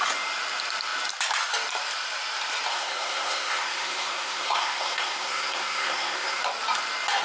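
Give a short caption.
Sheet metal being handled and fitted by hand into a car's floor, with scattered light metallic clicks, taps and scrapes over a thin hiss.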